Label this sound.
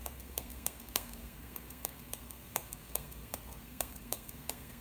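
shaker pot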